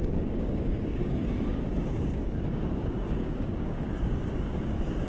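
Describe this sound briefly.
Wind buffeting the microphone of a selfie-stick camera in paraglider flight: a loud, steady rumbling rush that swells and eases.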